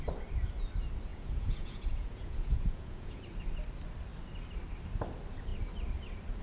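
Outdoor ambience: wind rumbling unevenly on the microphone, with faint bird chirps now and then.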